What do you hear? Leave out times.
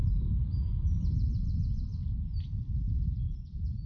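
Wind rumbling on the microphone.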